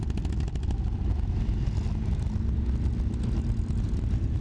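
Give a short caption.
Many motorcycle engines running together in a steady, loud low rumble as a group of bikes idles and moves off.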